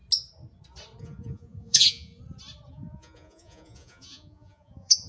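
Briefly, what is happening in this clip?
Pastel blue lovebird giving short, shrill chirps.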